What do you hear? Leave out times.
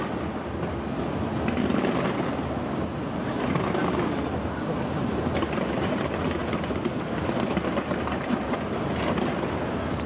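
Fireworks launched from the sides of the Taipei 101 skyscraper going off in a continuous barrage: dense, rapid crackling and popping over a steady rumble, with no pause.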